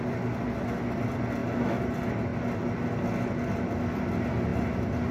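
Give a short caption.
Electric-motor-driven pan mortar mixer running empty: a steady motor hum as the rebar paddles turn in the drum, with a faint knock or two.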